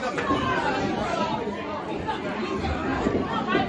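Indistinct talking and calling out from spectators at ringside.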